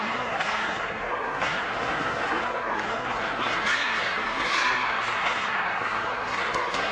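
Ice hockey game play in a rink: a steady scraping hiss of skates on ice, broken now and then by sharp clacks of sticks and puck.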